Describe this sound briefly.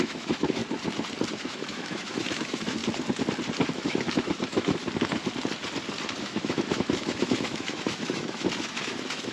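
Crunching, rattling rolling noise of a dog scooter's wheels running over a rough gravel forest track, with many small irregular clicks and crackles.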